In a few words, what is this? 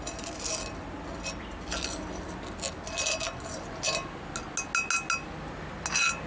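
utensils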